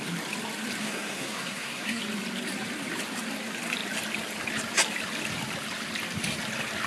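Fountain water trickling and running over a stone basin, a steady wash starting abruptly just under half a second in, with small ticks and one sharp click about halfway through.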